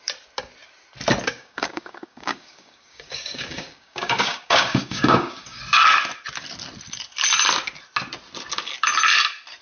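An American 1100 series aluminium padlock being handled and set down: a string of sharp metallic clicks and clattering knocks as the lock body and shackle hit the bench and a wooden tray.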